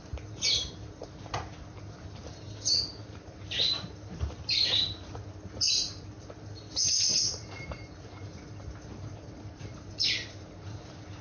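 Senior dachshund eating soft food from a bowl: short, wet licking and smacking mouth sounds, spaced out, with a quick cluster a little past the middle and a last one near the end.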